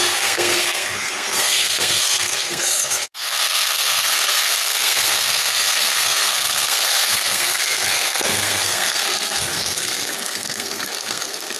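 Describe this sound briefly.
Potato, pea and paneer curry sizzling in a metal kadai while a metal ladle stirs it, scraping and clinking against the pan.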